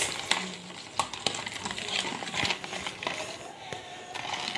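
Wire beater whisk stirring a thin liquid mix in a plastic bowl, with irregular light clicks and ticks as the wires knock against the bowl.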